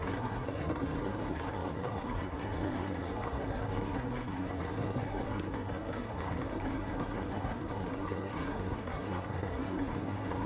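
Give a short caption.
New Holland 36 forage chopper running steadily under load in grass, blowing chopped grass through its spout into the wagon, with the pulling tractor's engine underneath: an even, continuous mechanical din.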